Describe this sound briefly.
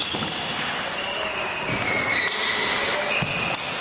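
Table tennis balls bouncing on tables and struck by bats across a busy hall of several tables: many short, high pings overlapping at irregular intervals, with echo in the large room.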